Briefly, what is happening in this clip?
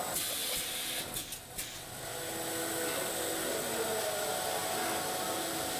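Plastic cup crimping machine running with a steady mechanical noise and a faint high whine.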